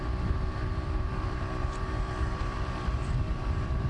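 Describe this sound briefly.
Motorboat's outboard engine running steadily out on the river, a constant hum over a low rumble, with wind buffeting the microphone.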